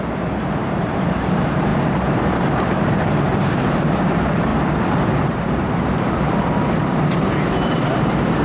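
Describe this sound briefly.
Steady low rumble of the passing bulk freighter Paul R. Tregurtha's engines.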